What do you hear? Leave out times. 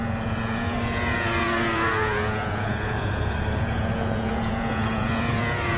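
Small engine of a model Sterling PT-1T biplane running steadily in flight.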